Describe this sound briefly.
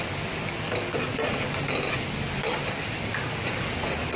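Boondi (gram-flour batter drops) deep-frying in hot oil with a steady sizzle, while metal utensils stir and scoop them out with a wire skimmer, knocking against the pan several times.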